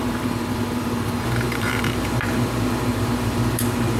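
Steady hum of a room air conditioner running, with a short rustle and two sharp clicks as plastic model parts are handled and pressed together.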